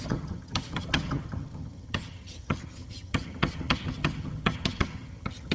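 Chalk on a blackboard: quick, irregular taps and short scratchy strokes as lines and rings are drawn.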